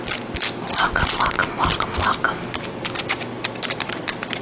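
Very long pink pointed nails scratching and clicking through hair in a quick, irregular run of faint clicks and scratches.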